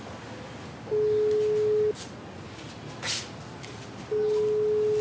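Telephone ringback tone heard through a phone: two steady one-second beeps about three seconds apart, the line ringing while the call waits to be answered.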